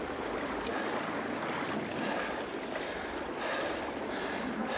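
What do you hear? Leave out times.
Steady rush of water past a K-1 sprint racing kayak, with the paddle blades splashing into the water in a regular stroke rhythm.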